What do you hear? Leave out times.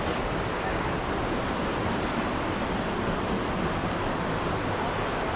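Steady rushing of a fast mountain river's white-water rapids pouring over boulders.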